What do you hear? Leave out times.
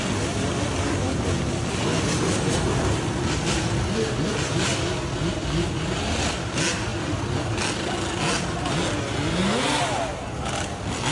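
Dirt bike and ATV engines running and revving on a street.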